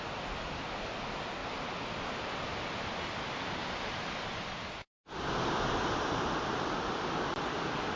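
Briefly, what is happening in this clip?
Steady rushing of Kurokuma Falls' falling water, an even noise with no distinct splashes.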